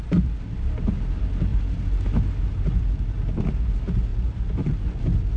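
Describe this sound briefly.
Ford EcoSport driving on a wet road in the rain: a steady low rumble of road and engine noise.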